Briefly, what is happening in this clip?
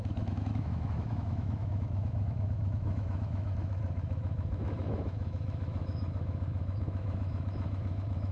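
Cruiser motorcycle engine running steadily at low speed, heard from the rider's seat as a constant low drone.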